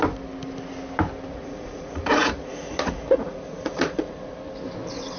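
Sharp knocks and clatters of wet darkroom gear being handled, with a rubbing scrape as a squeegee is drawn over a wet photographic print.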